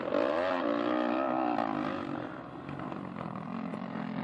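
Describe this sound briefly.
Several motocross dirt bikes racing, their engines revving up and down as the riders work the throttle through the track's turns and jumps.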